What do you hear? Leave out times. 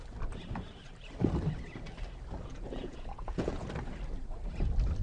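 Wind buffeting the microphone and water washing against a small boat's hull at sea.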